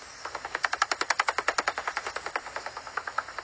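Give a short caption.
Common pipistrelle bat echolocation calls as heard through a bat detector.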